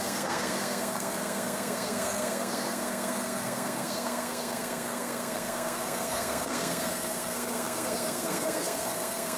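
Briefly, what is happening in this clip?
Fiber laser marking machine deep-engraving an aluminium plate: a steady noise over a steady machine hum while the beam works the metal, broken by a handful of short sharp cracks.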